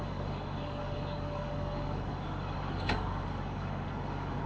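Steady road and tyre noise heard inside an electric car's cabin while driving, with a single sharp click about three seconds in.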